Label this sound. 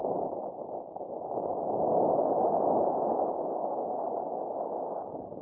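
wind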